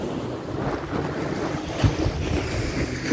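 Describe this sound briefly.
Surf washing on the beach, with wind gusting on the microphone.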